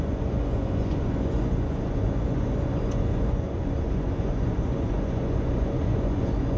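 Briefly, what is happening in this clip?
Wirtgen asphalt milling machine running at work, a steady mechanical drone of its diesel engine and cutting drum as it scrapes off an asphalt dike, with a steady tone through it.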